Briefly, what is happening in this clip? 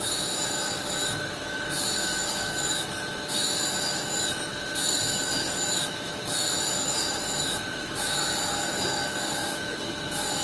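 Tool-and-cutter grinder's cup wheel grinding the relief on a 45° chamfer bit's cutting edge as the fixture is swept back and forth.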